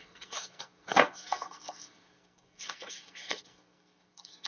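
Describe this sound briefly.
Thin pages of a paper pad being turned and smoothed flat: paper rustling in short bursts.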